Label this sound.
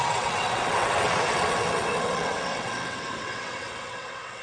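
train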